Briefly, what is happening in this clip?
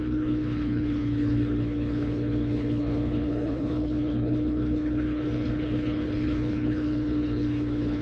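Motorcycle engine pulling under way. The revs dip.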